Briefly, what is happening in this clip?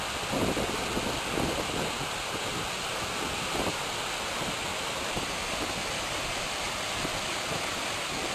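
Loud, steady rush of a flooded creek's whitewater torrent pouring over a waterfall and dam, with irregular deeper surges.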